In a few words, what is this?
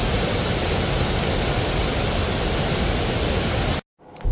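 weir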